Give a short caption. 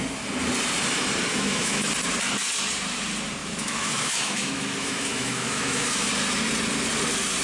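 Electric drum roaster unloading: its motor hums while roasted grain pours out of the drum and slides down a stainless-steel chute into a steel bowl as a steady rush of kernels.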